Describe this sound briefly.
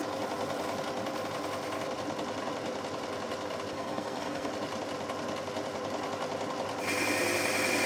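Myford ML7 metal lathe running at about 1100 rpm while a carbide tool turns down an aluminium bar: a steady mechanical whine with a held tone.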